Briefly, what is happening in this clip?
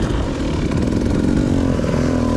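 Two-stroke dirt bike engine under way on a trail, its revs climbing and dropping again and again as the rider opens and closes the throttle and shifts.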